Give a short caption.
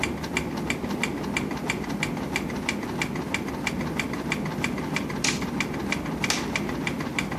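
Homemade soda-can gamma Stirling engine, heated by a light bulb, running steadily.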